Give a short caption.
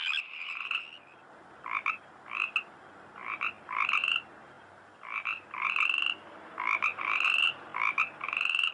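Frogs calling in a chorus.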